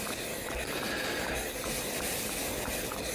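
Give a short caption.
Steel back of a wood chisel rubbed back and forth flat on a wet 6000-grit Japanese water stone.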